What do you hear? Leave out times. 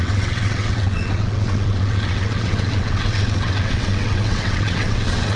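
Freight train passing close by: a Canadian Pacific diesel locomotive's engine running with a steady low tone over the rumble of freight cars rolling on the rails.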